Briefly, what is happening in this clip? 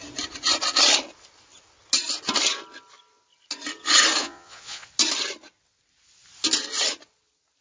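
Long flat metal spatula scraping and turning cabbage and egg scramble in a large iron kadai.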